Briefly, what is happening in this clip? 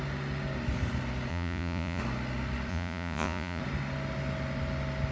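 Komatsu PC27MRX-2 mini excavator's three-cylinder Komatsu 3D82AE diesel engine running steadily while the boom and arm are worked hydraulically.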